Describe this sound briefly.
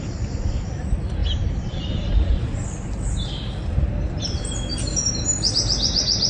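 Songbirds singing in the background.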